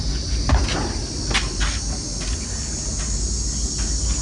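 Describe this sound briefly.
Steady high-pitched buzzing of an insect chorus.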